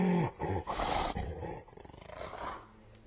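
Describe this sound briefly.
Spotted hyena calling: one long, low, steady-pitched call.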